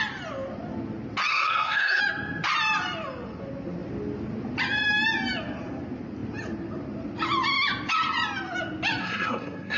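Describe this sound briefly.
Siberian husky puppy whining: a long series of high, pitch-bending cries in runs of closely spaced calls with short pauses between, the cries of a penned puppy wanting to be let out.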